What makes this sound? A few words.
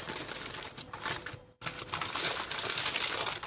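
paper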